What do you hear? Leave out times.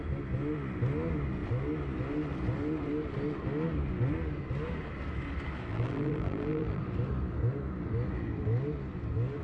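Snowmobile engine heard from the rider's seat.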